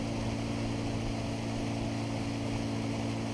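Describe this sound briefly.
Bass boat's outboard motor running steadily at speed, a constant engine hum under an even rush of wind and water.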